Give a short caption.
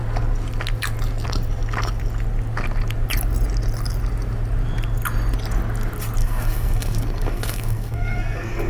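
Close-miked eating sounds: bites and chewing of flatbread with paneer curry, with many small mouth clicks and smacks scattered throughout, over a steady low hum.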